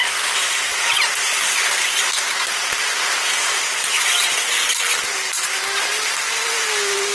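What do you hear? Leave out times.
A red-hot metal rod scorching lines into a wooden hatchet handle: faint sizzling and crackling over a steady hiss, with a few sharp clicks scattered through.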